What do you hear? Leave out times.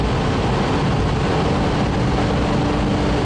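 Cabin noise of a Porsche 911 GTS cruising at autobahn speed: a steady flat-six engine drone blended with tyre and wind noise, holding level with no gear changes or revving.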